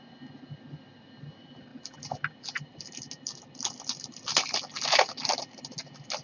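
Crinkling and rustling of trading-card packaging being handled. It starts about two seconds in as a run of short, irregular crackles and is busiest near the fifth second.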